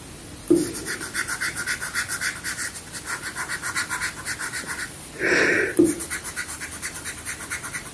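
Paper blending stump rubbing graphite shading on drawing paper in quick, faint back-and-forth strokes, about five a second, with a break near the middle. Two short soft puffs of noise are heard, one near the middle and one near the end.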